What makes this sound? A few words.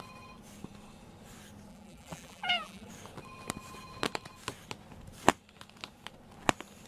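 cat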